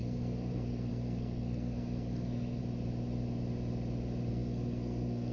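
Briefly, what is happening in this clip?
Piston engine and propeller of a single-engine Piper light aircraft droning steadily in flight, heard inside the cockpit as a loud, even hum that holds one pitch throughout.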